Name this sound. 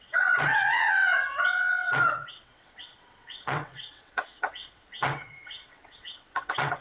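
rooster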